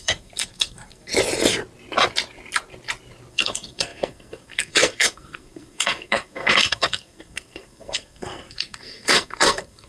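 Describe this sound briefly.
A man chewing a mouthful of rice and bamboo shoots in coconut milk close to the microphone: irregular wet mouth clicks and smacks with occasional crunches.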